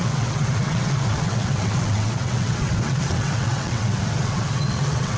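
Steady outdoor background noise: a low rumble with a hiss above it, and a couple of faint short high tones.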